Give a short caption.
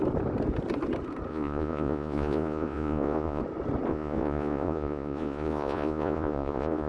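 Mondial E-Mon Rigby electric scooter riding along: wind buffeting the microphone and tyre noise over paving stones, with a faint steady whine underneath.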